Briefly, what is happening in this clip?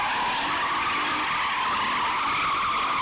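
Car tyres squealing loudly and continuously as the car drifts on cobblestones, spinning up thick tyre smoke, with the engine revving beneath.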